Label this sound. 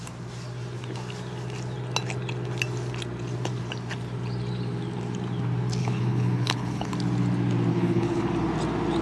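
eating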